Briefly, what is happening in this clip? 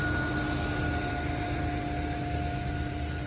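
Diesel-electric freight locomotives passing under heavy load on a climbing grade: a deep, pulsing engine rumble with a steady turbocharger whine. Loaded covered hopper cars roll by behind them.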